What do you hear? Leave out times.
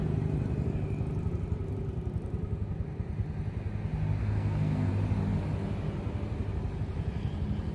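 A motorcycle engine running, its pitch rising and falling a little.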